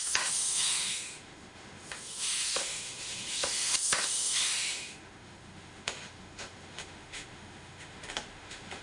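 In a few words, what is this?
cat paws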